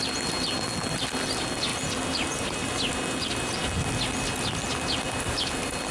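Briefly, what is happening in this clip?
Rain falling.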